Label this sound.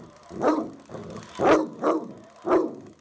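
dog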